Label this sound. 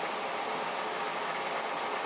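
washing machine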